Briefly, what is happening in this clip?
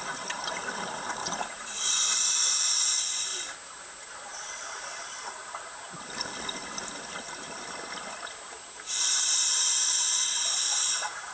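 A scuba diver breathing through a regulator underwater.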